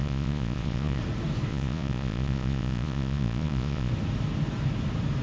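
A CFL regional express electric train running along the line, heard from inside the passenger car as a steady low rumble with no breaks or changes.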